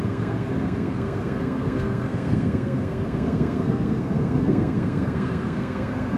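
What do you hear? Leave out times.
Marine diesel engines running with a steady low drone, with wind noise on the microphone.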